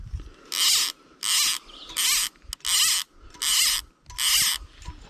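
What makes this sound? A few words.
fishing reel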